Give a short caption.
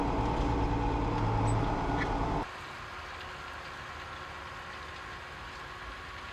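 Tractor engine running steadily under ploughing load, heard from inside the cab as a loud, even low drone.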